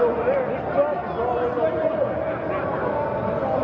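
Men's voices talking and calling out, overlapping, in a large indoor hall, with no single clear speaker.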